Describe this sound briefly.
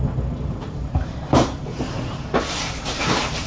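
Hands handling trading card packs and boxes.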